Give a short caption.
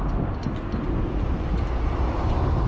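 Wind buffeting the microphone of a camera on a moving bicycle, with frequent light clicks and rattles from the bike over the road.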